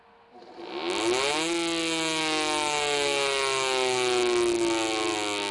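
Federal Signal Thunderbolt 1000A civil defense siren's chopper motor and rotor, test-run on its own. About half a second in it is switched on and winds up to a loud, siren-like tone within about a second. The pitch then slowly sinks, with a hiss above the tone that stops near the end.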